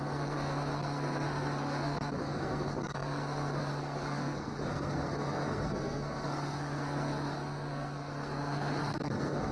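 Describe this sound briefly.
Outboard motor of a small open boat running steadily at cruising speed, a constant low hum under wind buffeting the microphone and water rushing past the hull.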